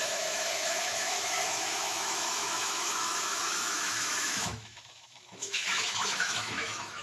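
Water running from a kitchen tap into the sink, shut off about four and a half seconds in; then light clatter of things being handled in the sink.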